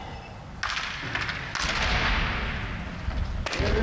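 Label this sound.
shinai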